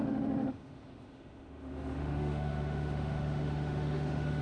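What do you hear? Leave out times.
Truck cab noise while driving: a steady engine drone.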